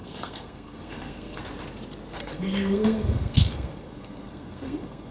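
A person eating a mouthful of boiled egg, with soft mouth and chewing noises, a brief closed-mouth hum about halfway through, and a sharp click just after it.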